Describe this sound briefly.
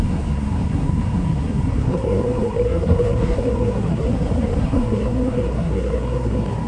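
MAN NG 313 articulated city bus's diesel engine and driveline running with a steady low rumble.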